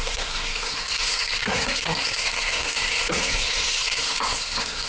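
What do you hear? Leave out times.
Noodles sautéing in butter and oil in a frying pan, sizzling steadily.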